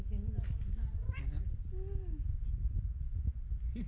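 Cat meowing: about three short meows in the first half, over a low steady rumble.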